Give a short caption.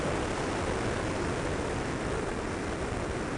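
Steady rushing drone of a radio-controlled model F-86 Sabre jet in flight, heard from a camera mounted on its canopy: the model's power unit mixed with airflow over the airframe.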